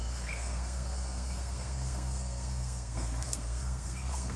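Wind rumbling on the microphone under a steady high hiss, with a short falling chirp right at the start and a few faint clicks.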